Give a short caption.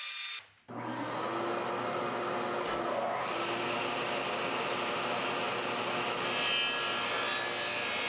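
A table saw running and cutting rabbets along pine 2x2 frame stock, with a steady, high, whining saw noise.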